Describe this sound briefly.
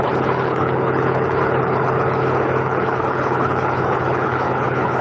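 Victory Cross Roads motorcycle's V-twin engine running under way on the road, with wind rush over the bike.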